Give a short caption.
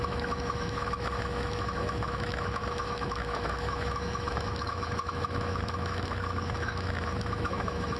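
ATV engine running steadily while riding a rough dirt trail.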